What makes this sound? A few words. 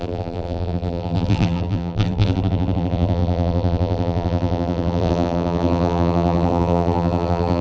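boat engine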